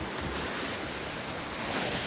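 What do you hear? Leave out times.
Small waves breaking and washing up on a sandy beach, with wind buffeting the microphone. The surf rises and falls in swells.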